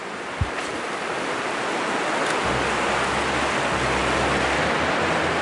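Fast mountain river rapid rushing steadily, white water pouring over rocks, with a deeper rumble coming in about two and a half seconds in. A single soft knock just under half a second in.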